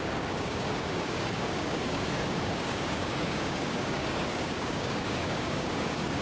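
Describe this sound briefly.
Cascading waterfall: a mountain brook in high flow rushing down over boulders in a steady, loud roar of falling water that doesn't change.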